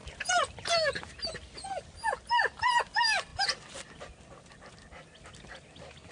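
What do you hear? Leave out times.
Ten-week-old German Shepherd puppies whining and yelping in strings of short, high cries that fall in pitch. First come faint whines.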